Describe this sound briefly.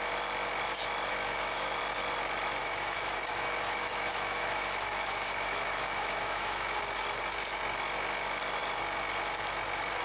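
Steady mechanical hum of an ice cream roll machine's cold plate running.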